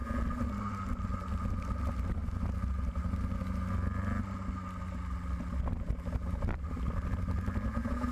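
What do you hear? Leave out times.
Racing kart engine heard from the kart's onboard camera, its pitch rising under acceleration out of corners and dropping under braking, again and again over the lap.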